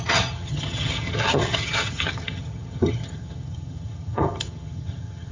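Paper butter wrapper crinkling as a stick of softened butter is peeled open, then a few light knocks of a table knife cutting pieces off the butter into a bowl of flour.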